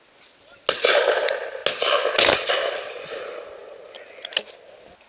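Shotgun shots at flying game birds: three in quick succession about a half, one and a half and two seconds in, the last the loudest, then a fainter one near the end, with echo trailing off after them.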